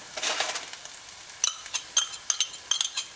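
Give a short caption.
Ground meat and mushroom filling sizzling in a non-stick sauté pan while it is stirred with wooden spatulas.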